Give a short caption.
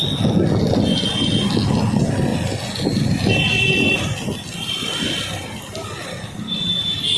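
Motorcycle engine and road rumble with wind on the microphone while riding in a group.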